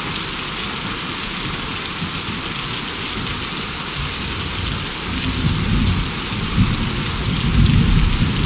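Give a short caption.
Steady rain falling.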